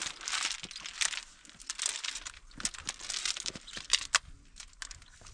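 Hiker scrambling over rock: close scuffs and scrapes of shoes and hands on stone, with rustling of clothing and gear and many short clicks.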